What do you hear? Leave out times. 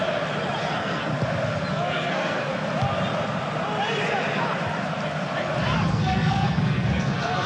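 Pitch-side audio of professional football played in an empty stadium: players' distant shouts and calls over a steady open-air hum, with a few ball kicks.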